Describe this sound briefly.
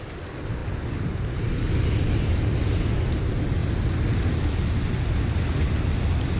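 Loud, steady rush of creek water spilling over a low dam and churning through rocky riffles, with a low rumble underneath.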